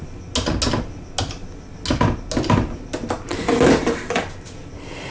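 Hands handling plastic-wrapped craft supplies: a string of irregular light clicks and crinkles, the loudest a little before four seconds in.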